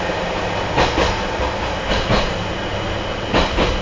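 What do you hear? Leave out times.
Interior running noise of a JR East E721-1000 series electric train: a steady rumble of the wheels on the rails with irregular sharp clicks and knocks from the wheels and track. The noise eases off gradually as the train slows on its approach to the station.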